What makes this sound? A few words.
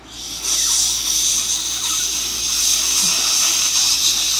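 hiss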